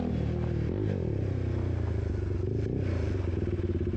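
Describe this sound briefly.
KTM RC 390's single-cylinder engine through an SC Project aftermarket exhaust, ridden in traffic.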